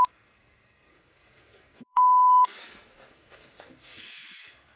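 Two steady 1 kHz censor bleeps, each about half a second long, one at the very start and one about two seconds in, covering a spoken word. A faint hiss follows.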